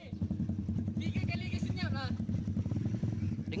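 Honda Dash FI underbone motorcycle engine idling loudly with a steady, even beat. It comes in suddenly about a third of a second in.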